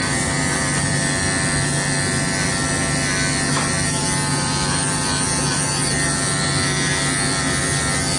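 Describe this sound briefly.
Cordless electric dog clippers running with a steady buzzing hum as they are worked through a Scottish terrier's coat on the head and neck.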